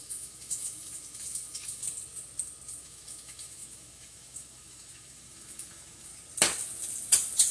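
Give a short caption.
Shredded hash browns and bacon frying in pans on a gas stove.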